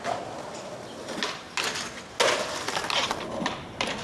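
Skateboard rolling on concrete with a series of sharp board clacks and slaps, the loudest about halfway through.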